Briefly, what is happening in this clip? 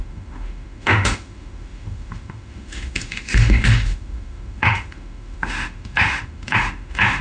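Kitchen knife chopping on a bamboo cutting board, cutting a red pointed pepper and garlic cloves: sharp single chops and short runs of strokes, coming in irregular groups with pauses between.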